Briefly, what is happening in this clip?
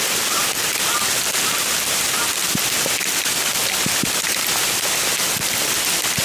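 Snow falling on dry reeds, bare branches and open marsh water, heard as a steady fine hiss like light rain with many small scattered ticks.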